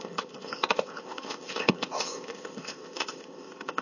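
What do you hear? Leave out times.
Scattered small clicks, scrapes and rustles of hands working a wire-stripping tool on old electrical cable and fitting the wires into a metal junction box.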